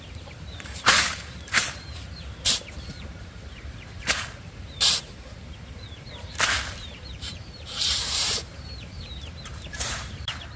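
Shovel scraping up and tipping loose soil onto a woven plastic sack, in short rasping strokes every second or so, irregularly spaced. Faint high, short falling cheeps of poultry run underneath.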